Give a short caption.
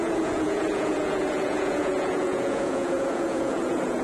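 Moscow Metro 81-717/714 'numbered' train pulling in along the platform.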